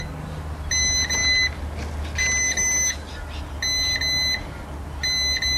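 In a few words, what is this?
jump starter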